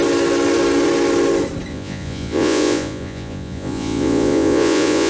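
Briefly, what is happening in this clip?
Steam whistle of Southern Railway 2-8-0 locomotive No. 630, heard from inside the cab. It blows four steady blasts, long, long, short, long, the standard grade-crossing signal. Between blasts the running locomotive rumbles on.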